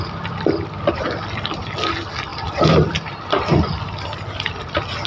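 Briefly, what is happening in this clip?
Sponge gourd and chana dal curry simmering in the pan, bubbling in the water the gourd releases, with scattered small pops and drips over a faint steady hum.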